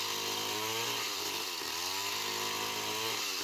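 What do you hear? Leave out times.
Stihl MS 070 two-stroke chainsaw ripping lengthwise along a log.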